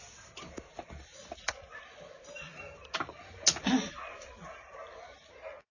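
Scattered clicks and knocks of hands and bedding moving against wire cages, with a short low dog whimper about three and a half seconds in. The sound cuts off suddenly about five and a half seconds in.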